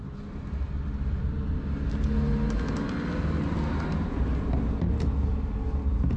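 A motor vehicle passing by, its noise swelling and fading, with a few sharp clicks and knocks in the second half.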